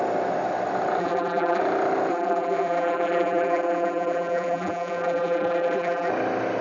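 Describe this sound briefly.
Milling machine running a 3/8-inch roughing end mill on a finishing pass around the outside of a notch cut into a metal part: a steady, loud cutting whine with several tones that swells and fades slowly.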